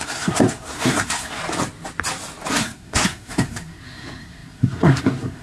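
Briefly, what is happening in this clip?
Foam packing insert and a cardboard eyepiece box being handled and closed: rustling and scraping.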